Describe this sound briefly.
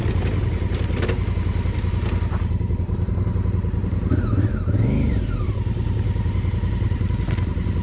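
Large adventure motorcycle's engine running steadily at trail speed on a rough dirt track, recorded from the bike itself.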